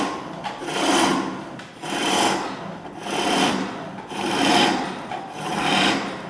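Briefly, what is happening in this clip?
Turning chisel cutting a spinning wooden handle on a foot-powered pole lathe.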